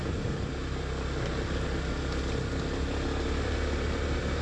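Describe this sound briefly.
Honda scooter's engine running as it is ridden over a rough dirt track.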